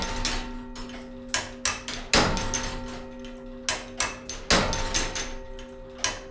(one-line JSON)
{"title": "SBG, Iglesia - Reloj a medianoche", "date": "2011-08-28", "description": "El mecanismo del reloj de la iglesia de Sant Bartomeu, a las doce de la noche. En las horas en punto las campanas resuenan dos veces, primero se tocan los cuatro cuartos y la hora; unos instantes después se toca la hora de nuevo, con sus toques correspondientes.", "latitude": "41.98", "longitude": "2.17", "altitude": "867", "timezone": "Europe/Madrid"}